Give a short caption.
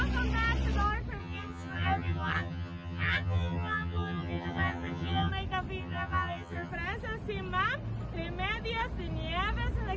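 A woman talking continuously, with a low rumble of street traffic behind her.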